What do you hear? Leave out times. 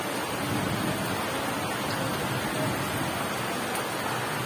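Heavy rain pouring down, a steady, even hiss that holds at one level throughout.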